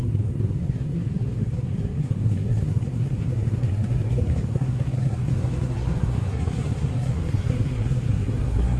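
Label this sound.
car engine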